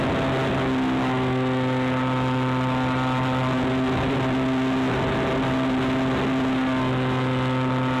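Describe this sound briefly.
Model aeroplane's motor and propeller running steadily, heard close up from the wing, over wind noise.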